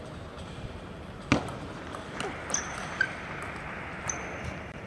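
Table tennis ball clicking on bat and table: one sharp tap about one and a half seconds in, then several lighter taps from about two and a half seconds in as the serve and return are played. Short high sneaker squeaks on the court floor come in twice.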